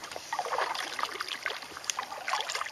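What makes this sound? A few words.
paddle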